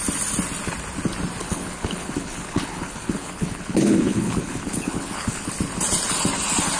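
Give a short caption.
Wooden spatula knocking and scraping against a kadhai while stirring grated raw mango, a quick irregular patter of small knocks.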